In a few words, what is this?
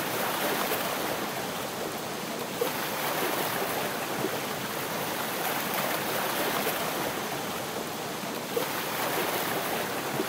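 waves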